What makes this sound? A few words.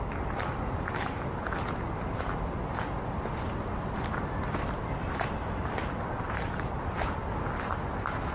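footsteps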